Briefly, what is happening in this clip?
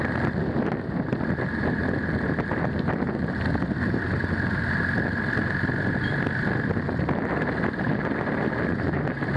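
Motorcycle riding along a road, its engine running steadily under wind and road noise, with a steady high whine throughout.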